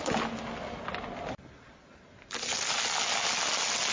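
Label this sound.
car tyre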